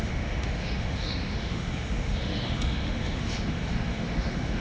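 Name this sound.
songbird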